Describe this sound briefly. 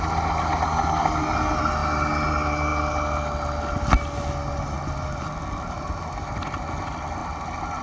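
Motorized surfboard running across the water with a steady, even sound. Three sharp pops break in.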